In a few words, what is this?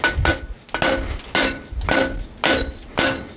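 hammer on anvil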